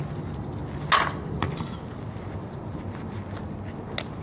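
A softball bat hitting a pitched softball once, a sharp crack about a second in, followed by a couple of fainter knocks.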